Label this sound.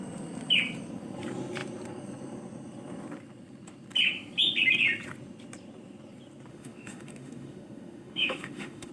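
gas torch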